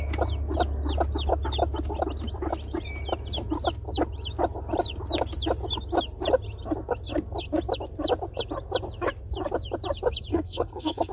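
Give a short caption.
Two- to three-day-old chicks peeping busily over the low clucking and growling of broody hens warning the roosters away from their brood.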